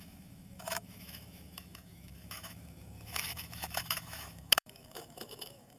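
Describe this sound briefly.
Handling noise from a quadcopter's camera held in the hand: faint scattered clicks and rubbing over a low rumble.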